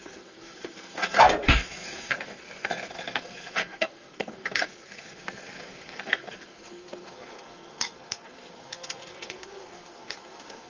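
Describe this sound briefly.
Dishes and cutlery clinking and clattering while being washed in a kitchen sink, in irregular knocks.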